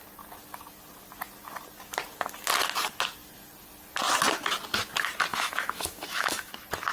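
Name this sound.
wrapper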